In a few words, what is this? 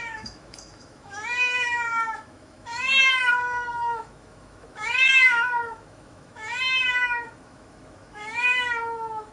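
cat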